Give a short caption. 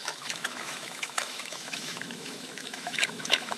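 Milk poured from a plastic jug into a small glass bowl.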